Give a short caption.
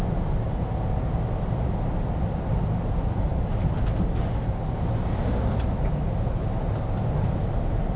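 Scania P410 truck's diesel engine running on the road, heard from inside the cab as a steady low rumble. Its low note shifts in steps a few times.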